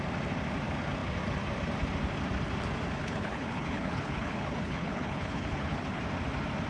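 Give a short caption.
Semi truck's diesel engine running steadily at low revs as the tractor-trailer backs slowly.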